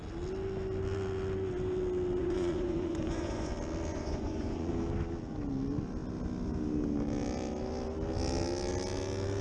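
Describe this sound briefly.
Yamaha R25 249 cc parallel-twin racing engine at full race pace, heard from on board: it revs up through the gears.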